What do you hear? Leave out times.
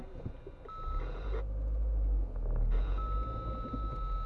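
Low engine and road rumble inside a moving car's cabin.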